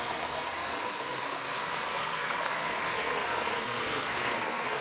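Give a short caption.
Standard Gauge tinplate toy train running on three-rail track, its wheels rumbling and clicking over the rails.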